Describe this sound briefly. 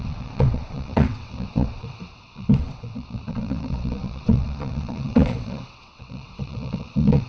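Plastic top case of an HP Notebook 15 laptop being worked loose by hand: repeated clicks and crackles of plastic snapping and rubbing against plastic, over low knocks and handling noise.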